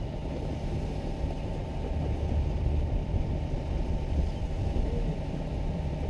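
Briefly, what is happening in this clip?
Fishing boat's engine running steadily, a low hum under a constant hiss of spraying water.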